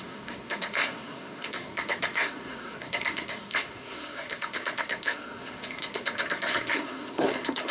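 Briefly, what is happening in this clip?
The homemade robot vacuum's drive motors and gearing starting and stopping in short runs of rapid clicking, with a faint hum that comes and goes. Irregular sharp knocks are mixed in.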